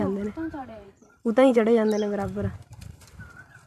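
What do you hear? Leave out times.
Mainly speech: a voice talking in two stretches, with quieter gaps between and after them.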